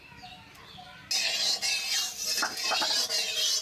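Spatula stirring and scraping mustard oil around an aluminium kadai. From about a second in, a loud steady hiss runs under the scrapes.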